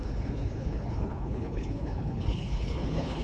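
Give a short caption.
Road traffic with engines rumbling and car horns honking several times, over people's voices talking.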